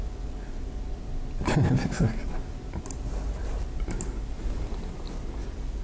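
A few sharp computer mouse clicks. About two seconds in there is a brief, louder vocal sound.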